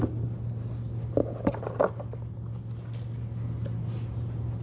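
Steady low hum of the room's sound, with a few short knocks and rustles in the first two seconds or so.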